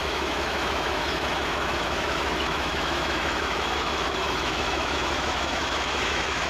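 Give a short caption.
Class 37 diesel locomotive with its English Electric engine hauling a rake of coaches toward the listener, engine and wheels on the rails growing steadily louder.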